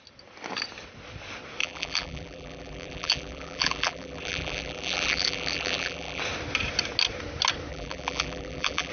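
Irregular sharp clicks and small mechanical ticks, a dozen or more spaced unevenly, over a faint steady hiss.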